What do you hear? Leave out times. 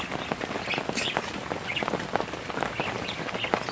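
Steady rain falling, with many separate drops hitting close by as sharp ticks.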